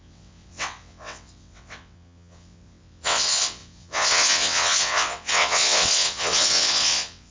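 Small plastic toy letters clicking a few times, then clattering and rattling over a wooden floor for about four seconds as a child's hands sweep and scatter them.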